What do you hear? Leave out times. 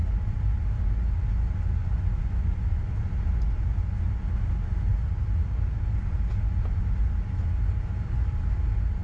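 Loud, steady low rumble inside a moving vehicle, with a faint steady hum above it.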